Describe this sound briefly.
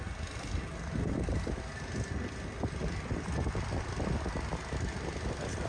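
An engine running steadily with a low rumble, under irregular gusts of wind on the microphone.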